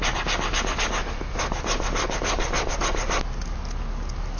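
Razor scraping rapidly back and forth over the wet, flocked top of a vinyl air mattress, shaving off the fuzz so a patch will stick, at about seven strokes a second. The strokes break briefly about one and a half seconds in and stop about three and a half seconds in.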